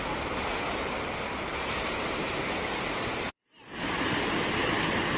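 Small ocean waves breaking and washing up the shore, a steady rushing hiss. It cuts out for a moment about three seconds in and comes back a little louder.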